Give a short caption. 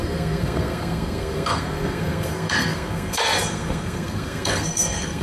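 Scattered clicks and taps from a kitten playing on a tile floor, its claws and paws knocking against the tiles and a wooden chair leg.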